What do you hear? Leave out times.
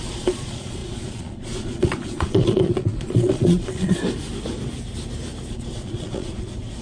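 Cricut EasyPress heat press sliding and pressing over a cotton bandana, soft rubbing and scuffing of the press plate and hands on the fabric. It comes in a few short bursts.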